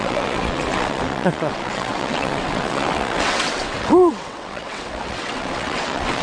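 Surf washing and splashing around a fishing kayak's hull in shallow water, with wind on the microphone. About halfway through a person gives one short shout, the loudest sound.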